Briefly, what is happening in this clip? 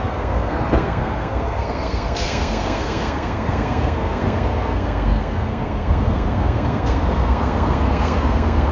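City road traffic: cars and other vehicles driving past on a wide multi-lane street, a continuous rumble that swells and fades as vehicles go by.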